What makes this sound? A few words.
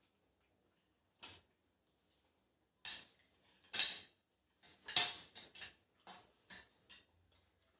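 cutlery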